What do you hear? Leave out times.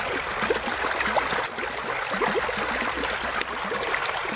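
Shallow stream water rushing and splashing steadily.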